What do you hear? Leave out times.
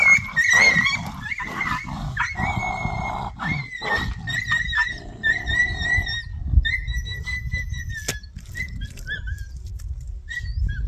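A dog whining.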